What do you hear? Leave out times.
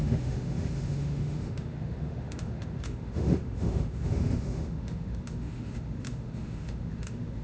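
Aerosol can sprayed through a lighter flame as a makeshift torch onto burning sneakers.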